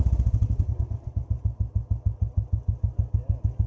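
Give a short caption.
Royal Enfield Bullet's single-cylinder engine running through a chrome open silencer, with an even thump of firing pulses. It is blipped up and down repeatedly for the first two-thirds.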